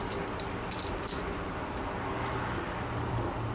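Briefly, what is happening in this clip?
Crushed Oreo cookie crumbs sprinkled onto coated balls and parchment paper.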